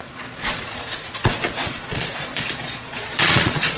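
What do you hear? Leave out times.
Plastic snap-fit clips of a Dell Inspiron 5000-series laptop's case popping loose one after another as a guitar pick is worked along the seam, making sharp clicks at irregular intervals as the casing comes apart.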